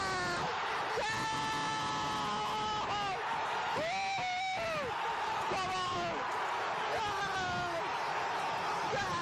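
Football stadium crowd cheering and yelling after a goal, with individual fans shouting close by over the steady roar of the stands.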